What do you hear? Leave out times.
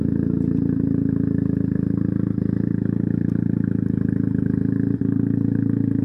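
Mazda RX-7 FD3S's twin-turbo 13B-REW two-rotor rotary engine idling steadily, holding an even pitch with no revs.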